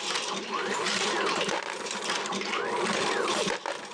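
Dillon 1050 progressive reloading press driven by an AmmoBot motor, cycling automatically. A motor whir rises and falls in pitch with each stroke, with smaller knocks and a loud sharp clack about every two seconds as the shell plate indexes.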